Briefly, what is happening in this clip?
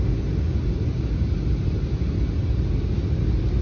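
Steady low rumble of jet engines and rushing air heard inside the passenger cabin of an Airbus A320-family airliner on descent.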